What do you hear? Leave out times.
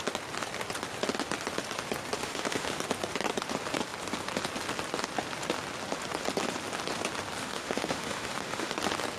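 Raindrops striking a stretched tarp.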